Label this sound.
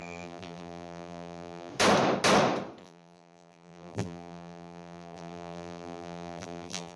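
pistol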